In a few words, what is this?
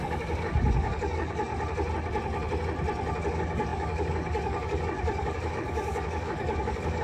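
car starter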